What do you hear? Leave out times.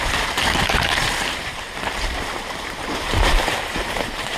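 Rustling and crunching in dry fallen leaves and brush, with branches brushing past, as a person and a leashed tracking dog push through dense undergrowth.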